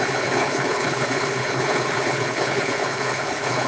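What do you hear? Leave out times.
Lennox gas furnace running with its burners lit: a steady mechanical hum with a thin high tone.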